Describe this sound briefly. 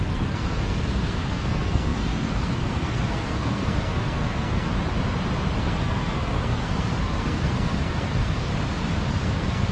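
Steady rush of falling water from Linville Falls, an even, unbroken noise with a deep low rumble.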